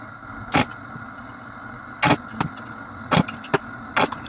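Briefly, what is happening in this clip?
Cooking oil glugging out of a tilted plastic bottle as it pours into a glass pot: a string of short, irregular gulping pops as air slips back into the bottle, the first the loudest, over a faint steady hum.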